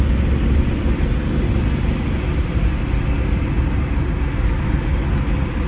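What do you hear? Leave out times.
Car driving, heard from inside the cabin.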